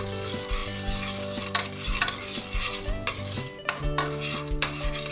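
A metal spoon stirs dry popcorn kernels coated in olive oil around an unheated stainless steel pot. The kernels rattle and the spoon scrapes irregularly across the metal bottom.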